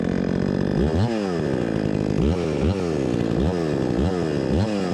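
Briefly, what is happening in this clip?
Husqvarna 266XP two-stroke chainsaw running at high revs and dropping back.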